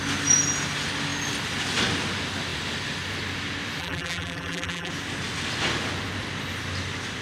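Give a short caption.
A heavy engine running steadily over a background of street noise.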